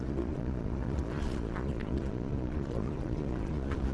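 Steady low rumbling noise of wind and water around a small fishing boat on a river, with a scattering of light clicks and knocks.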